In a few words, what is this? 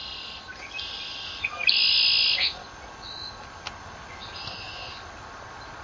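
animal call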